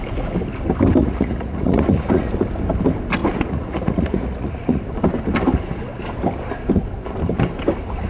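Oars of a rowing whaleboat, pulled gently, clunking in their rowlocks and dipping into the water stroke by stroke, with sharp knocks about once a second. Low wind rumble on the microphone underneath.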